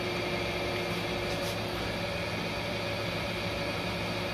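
Window air conditioner running: a steady hum with an even fan noise.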